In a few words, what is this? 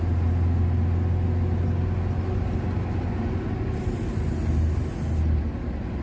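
truck engine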